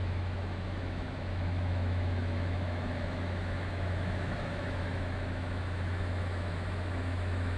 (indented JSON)
{
  "title": "太麻里火車站, 台東縣 - At the train station platform",
  "date": "2018-03-16 09:17:00",
  "description": "At the train station platform, Train arrives at the station",
  "latitude": "22.62",
  "longitude": "121.00",
  "altitude": "59",
  "timezone": "Asia/Taipei"
}